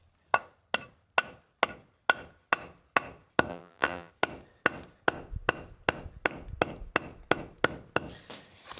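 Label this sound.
hammer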